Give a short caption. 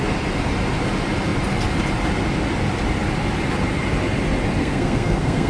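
Steady rushing cabin noise from a Boeing 777-300ER airliner's air-conditioning.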